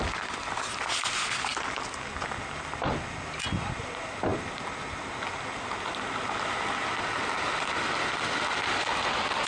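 Footsteps on gravel and dirt, with a few sharp knocks in the first half. A steady outdoor noise grows louder over the second half.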